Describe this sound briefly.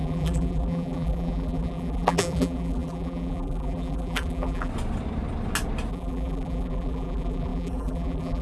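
Scania P360 dump truck's diesel engine running steadily, heard from inside the cab.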